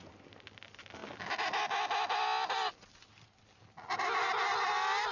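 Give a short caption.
Emperor penguin calling: two loud, long, pulsing trumpet calls.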